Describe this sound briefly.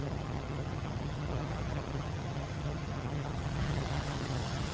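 Heavy storm surf on the Pacific crashing against rocky cliffs.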